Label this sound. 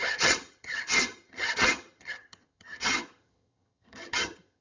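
saw file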